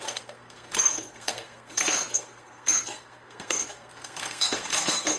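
Small metal baffle parts of a Thunderbeast Takedown 22 rimfire suppressor clinking against each other as they are handled and put into a plastic Ziploc bag. There is a string of separate bright, ringing clinks, with several in quick succession near the end.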